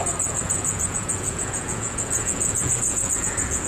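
Insects chirring in a steady, high, rapidly pulsing trill over a low street rumble.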